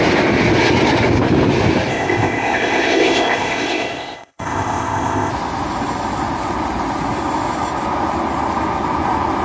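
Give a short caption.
Passing trains in several short cuts: an electric locomotive approaching with a steady rumble of wheels on the rails.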